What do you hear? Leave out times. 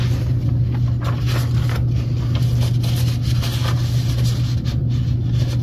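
Paper forms being handled and written on: light rustles and pen scratches over a steady low hum.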